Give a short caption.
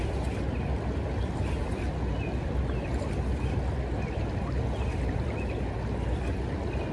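Creek water flowing steadily over riffles.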